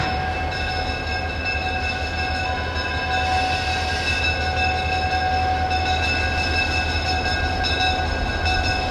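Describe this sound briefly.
Illinois Central diesel locomotive 3115 approaching a grade crossing slowly.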